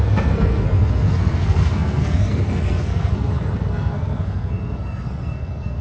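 A pair of BNSF diesel locomotives trailing a coal train: a deep engine rumble with a few wheel clicks near the start, fading slowly as they pull away.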